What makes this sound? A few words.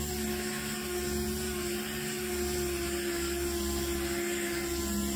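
orbital sander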